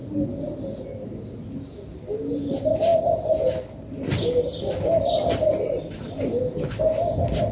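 A dove cooing in repeated phrases, growing louder about two and a half seconds in, with small birds chirping briefly over it.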